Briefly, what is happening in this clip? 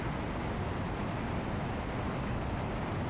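Pacific Ocean surf at a king tide, breaking and washing over shore rocks and up the beach.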